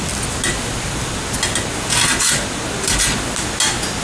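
Dried red jujube being pitted with a bamboo chopstick against a ceramic plate: a few small clicks and short scrapes as the stick pushes the pit through, the sharpest click near the end.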